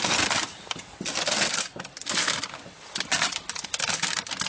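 A plastic potato-chip bag crinkling as it is handled and waved about, in a run of short rustling bursts.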